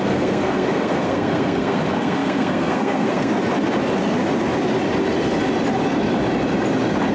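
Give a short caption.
Freight train of steel gondola cars rolling past: a loud, steady noise of steel wheels running on the rails.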